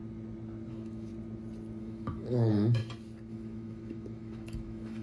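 A metal spoon clicking against a ceramic plate a few times, with a short vocal sound about two and a half seconds in, over a steady low hum.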